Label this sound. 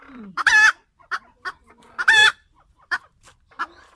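fowl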